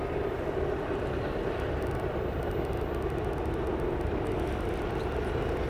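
Steady drone of approaching diesel locomotives, a Kansas City Southern GE AC44CW leading an EMD SD70ACe, heard from a distance down the line.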